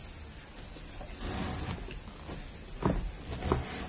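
Crickets trilling steadily in the background, a high continuous pulsing note. A few soft rustles and knocks come in the second half as the notebook and pen are handled.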